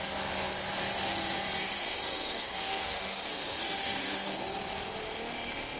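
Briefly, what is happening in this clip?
Electric belt-drive collective-pitch RC helicopter in flight: a steady whine from its motor and rotors.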